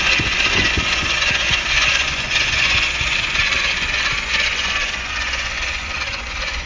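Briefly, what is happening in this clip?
Electric motor and geared drivetrain of a WPL C74 1:10 RC crawler driving through snow: a steady whine and gear noise whose pitch rises and falls with the throttle.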